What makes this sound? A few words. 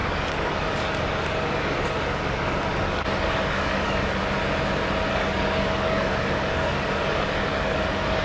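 vehicle engine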